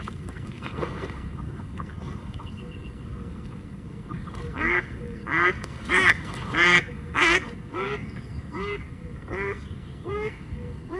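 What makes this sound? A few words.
duck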